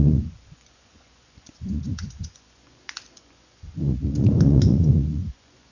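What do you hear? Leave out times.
Computer keyboard keys clicking sparsely as a terminal command is typed.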